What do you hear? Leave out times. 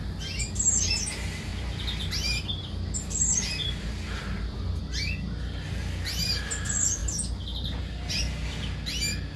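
A flock of Gouldian finches and canaries in an aviary chirping and tweeting: many short, high calls overlapping one another, over a steady low hum.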